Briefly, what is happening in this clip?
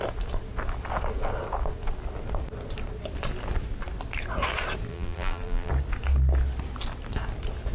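Close-miked mouth sounds of chewing a mouthful of masala Maggi instant noodles: many wet smacks and clicks.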